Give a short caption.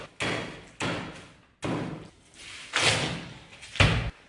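A sword blade repeatedly chopping into a cabbage on a wooden stump.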